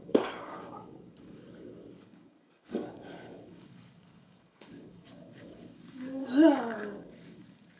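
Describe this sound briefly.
Shipping packaging being torn open and crinkled by hand, in irregular bursts of tearing and rustling broken by a few short pauses.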